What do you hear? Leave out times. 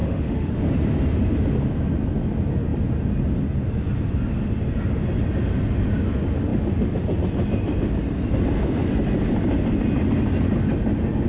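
Double-stack intermodal container train rolling past: a steady rumble of steel wheels on rail, with clickety-clack as the well cars' wheels pass over rail joints.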